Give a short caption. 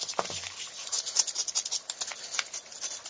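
A thin knife blade scraping the surface of a large block of chalk, a long run of short scratchy strokes one after another.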